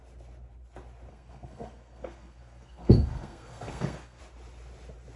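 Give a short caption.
Clothes being handled and put on: fabric rustling with scattered small knocks.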